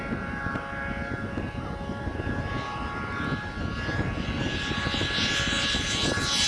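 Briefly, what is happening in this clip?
Turbocharged Ski-Doo 580 cc two-stroke snowmobile engine running hard at a steady, high pitch.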